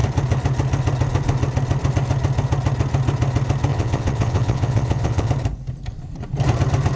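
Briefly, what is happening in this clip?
Electric sewing machine stitching through cotton fabric at a fast, steady speed.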